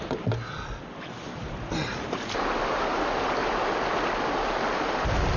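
Rushing river water from rapids: a steady even rush that swells about two and a half seconds in, with a couple of sharp knocks near the start.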